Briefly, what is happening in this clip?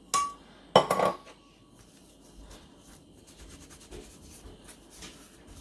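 Parts of a portable coffee maker, its stainless steel mug and plastic lid, being handled and wiped with a cloth: many small clicks and light rubbing.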